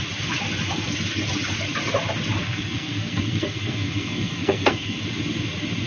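Water running from a kitchen tap into a sink while something is washed by hand, with light clatter and a sharper knock about four and a half seconds in.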